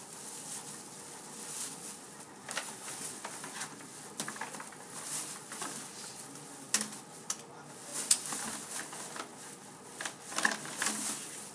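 Plastic shopping bags rustling and crinkling as their handles are gathered and clipped onto a metal carabiner, with scattered sharp clicks and clinks from the carabiner and the goods in the bags, busier in the second half.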